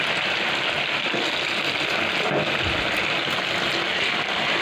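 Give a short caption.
Moong dal chandrakanti fritters deep-frying in a kadai of hot oil, a steady bubbling sizzle.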